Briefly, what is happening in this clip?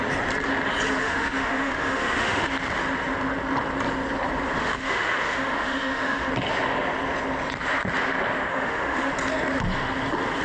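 Ice hockey skates scraping and gliding on rink ice, heard close up from a player's point of view, over a steady low hum, with several sharp clacks scattered through.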